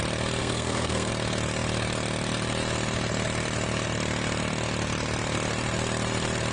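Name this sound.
lawnmower engine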